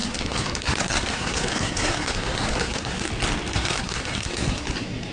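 Rummaging: objects on a table rustling, crinkling and clicking as they are handled and shifted about, with a louder clatter about a second in.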